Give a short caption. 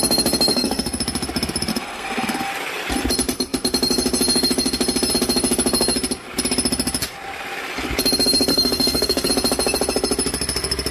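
Makita HM1812 70 lb electric breaker hammer pounding a concrete slab in rapid blows.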